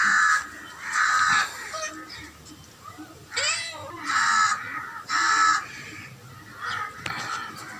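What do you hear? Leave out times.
Kittens meowing.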